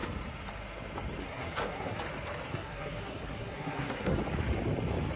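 JCB 18Z-1 mini excavator's diesel engine running while the boom, arm and dozer blade are worked hydraulically, with a few light knocks from the machine. Wind buffets the microphone.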